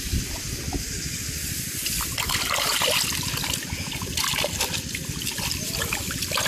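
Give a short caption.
Hands splashing and sloshing in shallow, muddy ditch water while grabbing for fish, in irregular bursts over a steady low rumble.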